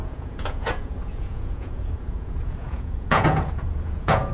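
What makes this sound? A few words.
truck side stakes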